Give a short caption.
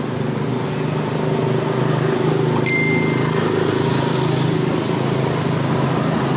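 Steady motor hum.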